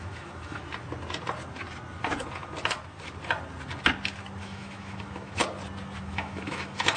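Irregular metallic clicks and clinks of a wrench and socket working loose the bolts of a tractor's hydraulic filter cover, one bolt after another. A steady low hum joins about halfway in.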